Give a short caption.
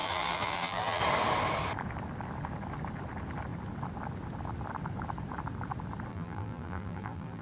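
Burning plastic whistle melting with a steady low crackle.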